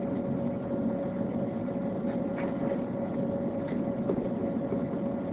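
A steady low hum with a faint steady tone through it, with a few faint soft taps in the middle.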